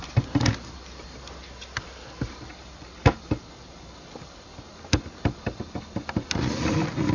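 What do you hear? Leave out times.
Scattered light clicks and ticks of handling and movement noise from a handheld camera being carried.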